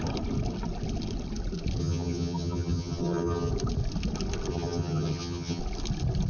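Water sloshing and bubbling around an action camera held just under the sea surface, with many fine crackles, and a brief louder gurgle about two and a half seconds in.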